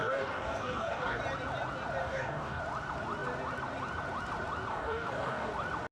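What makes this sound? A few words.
siren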